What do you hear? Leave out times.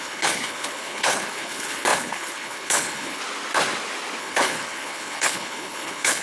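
Machete blows chopping into a standing green bamboo culm, each a sharp crack.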